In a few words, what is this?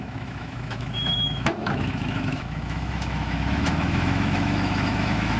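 heavy machinery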